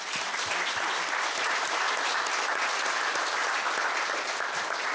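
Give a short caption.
Audience applause.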